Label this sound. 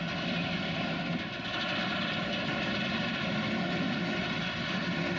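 diesel train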